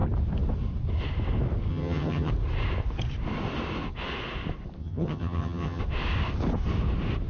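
Wind buffeting the camera microphone during a fast snowboard descent in powder, a rough low rumble, with the Jones Hovercraft splitboard's hiss through the snow swelling every second or two at the turns.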